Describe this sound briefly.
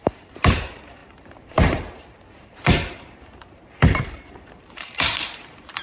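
Hatchet chopping into wood.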